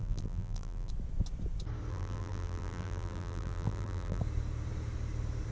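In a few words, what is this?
car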